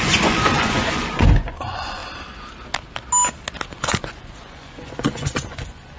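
A car door slams shut with one loud thunk about one and a half seconds in, shutting out the outside noise. Then come quiet clicks and knocks as the phone is handled inside the car, with a short beep about halfway.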